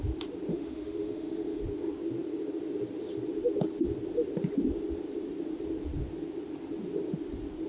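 Greater sage-grouse males displaying: low, bubbling pops from their inflated air sacs, the sharpest about four seconds in, over a steady low background hum.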